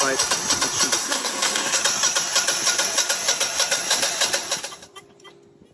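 Generac air-cooled standby generator's starter cranking the engine with a fast, even beat, but the engine never fires because its fuel supply is cut off. The cranking stops suddenly about five seconds in. It is one of the repeated failed crank attempts that end in an 1100 overcrank fault.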